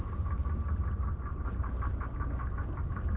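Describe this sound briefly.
Sportfishing boat's engines running: a steady low rumble with a fainter pulsing whine above it.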